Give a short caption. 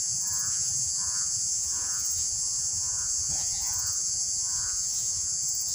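Steady high-pitched insect chorus, crickets or similar.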